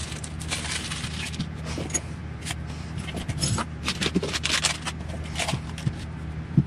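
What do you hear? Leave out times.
Hands handling plastic RC truck parts and small tools on a workbench: scattered clicks and knocks.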